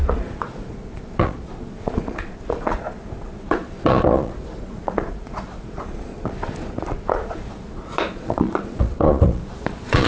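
A spoon scraping and knocking against plastic tubs as soft cream cheese is scooped out and dropped into a plastic bucket of tomato purée: irregular short knocks and scrapes.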